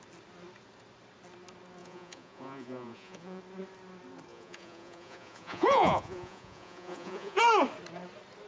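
Bees buzzing around a hive in an old wooden crate: a faint steady hum, with two loud buzzes about five and a half and seven and a half seconds in that rise and fall in pitch as bees fly close past the microphone.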